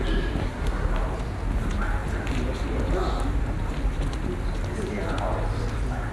Der Leerstand spricht Bad Orb - Der Leerstand spricht walk
'Der Leerstand spricht' was a radio live performance / installation in Bad Orb. In front of empty houses of the Hauptstrasse radios were distributing the live voice, speaking texts but also inviting pedastrians to contribute their utopia of the city and the empty spaces: every empty building is a promise. Biaural recording of a walk down the street until a band is playing.